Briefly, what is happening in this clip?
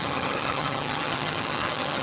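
Outboard motor running at low speed with wind and water noise.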